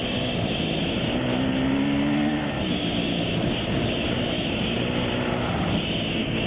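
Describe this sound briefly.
Off-road vehicle engine running under way.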